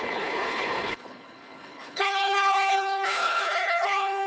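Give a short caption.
Passing trains and train horns, cut together from several clips. Rolling train noise runs first.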